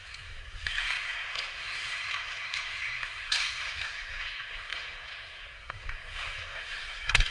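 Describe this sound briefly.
Ice hockey skates scraping and carving on the ice during play, with a few sharp clacks of stick and puck and a steady low rumble.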